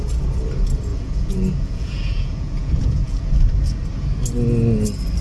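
Low, steady rumble of a car driving slowly, engine and tyre noise as heard from inside the cabin, with a few brief murmured voice fragments.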